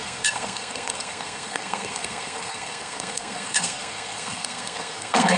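A metal spoon stirring grated beetroot in a glass bowl: a few light clinks with a short ring, then a louder wet, scraping squelch near the end.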